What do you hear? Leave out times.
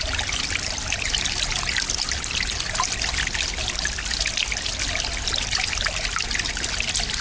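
Forest stream babbling and trickling steadily, a constant watery hiss full of small splashes and gurgles.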